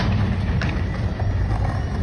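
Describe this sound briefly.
Skateboard wheels rolling on smooth concrete, broken by several sharp clacks of the board striking the ground during flatground tricks.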